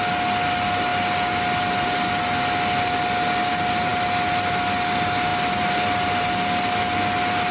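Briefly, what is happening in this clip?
Pet grooming blow dryer running steadily, a rush of air through its hose with a constant whine on top, drying a wet cat.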